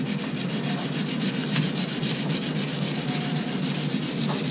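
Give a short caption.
Victorinox Tinker Swiss Army knife blade stroked back and forth on a fine sharpening stone, a steady run of rubbing strokes. The blade is under fairly firm pressure, still shaping the edge bevel, and the burr has not yet formed on this side.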